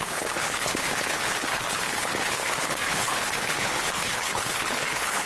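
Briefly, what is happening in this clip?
Rain pattering on the nylon fabric of an MSR tent, heard from inside the tent: a dense, steady patter of drops.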